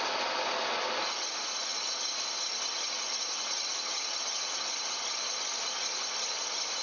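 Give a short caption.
Pacemaker metal lathe running while a carbide tool turns the outside diameter of a spinning titanium brake bell: a steady machining noise with gear whine.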